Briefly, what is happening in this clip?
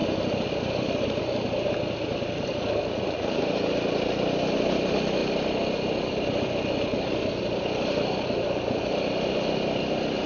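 KTM dirt bike engine running steadily at modest revs while riding, picked up by a helmet camera.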